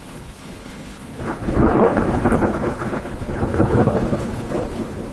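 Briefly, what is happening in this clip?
Steady rainfall with thunder.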